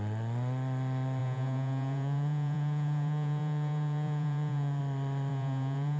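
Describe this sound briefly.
Huztl MS660-clone two-stroke chainsaw milling a big cherry log lengthwise.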